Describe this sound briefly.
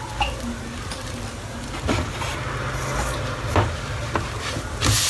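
Red silicone spatula tapping and scraping under a pancake in a non-stick frying pan.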